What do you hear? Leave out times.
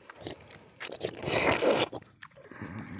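Two people eating tender palmyra fruit (ice apple, nungu), sucking and biting the soft jelly-like kernels straight from the cut fruit.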